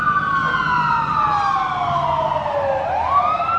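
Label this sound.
siren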